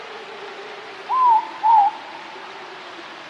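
An owl hooting twice in quick succession, two short notes about half a second apart, each rising then wavering down in pitch. Behind it is a steady hiss of night-forest ambience.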